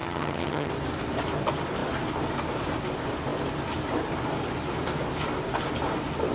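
Steady rain falling on a wet road and fallen leaves: an even hiss with many scattered, sharp drop ticks.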